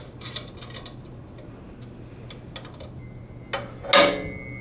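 Light metallic clicks and taps of bolts, washers and nuts being handled on a chipper shredder's impeller, then about four seconds in a sharper metal clank as the shredder blade knocks against the impeller, leaving a thin ringing tone.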